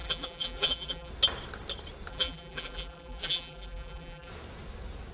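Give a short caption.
A metal wire whisk clinking against a glass jug and a copper saucepan in irregular light clinks while the egg-yolk and cream mixture for crème anglaise is poured back into the pan and whisked.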